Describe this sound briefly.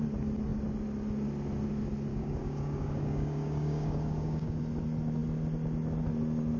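Honda VFR800X Crossrunner's V4 engine running on the move, heard from the rider's position, with steady wind and road noise. Its note falls and rises a few times as the throttle is eased and opened.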